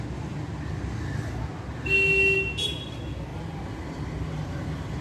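Steady low traffic rumble, with a vehicle horn sounding once for about half a second a little over one and a half seconds in, followed at once by a brief higher tone.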